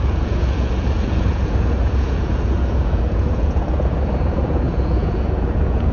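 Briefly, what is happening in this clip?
Steady deep rumble of a large container ship's engines as it passes close by.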